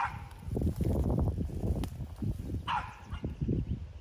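A dog gives two short, high yips, one just after the start and another about two and a half seconds later. Between them there is low rustling and handling noise from plants being picked close to the microphone.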